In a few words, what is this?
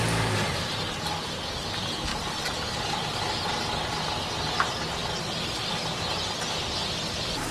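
car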